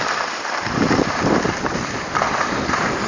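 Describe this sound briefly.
Wind rushing over the microphone, with the hiss and scrape of skis sliding on snow.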